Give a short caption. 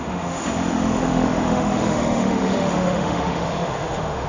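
A motor vehicle driving past.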